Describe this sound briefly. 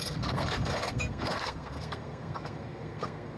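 Metal hand tools clinking and a socket wrench clicking as lug nuts are worked loose on a golf cart's wheel.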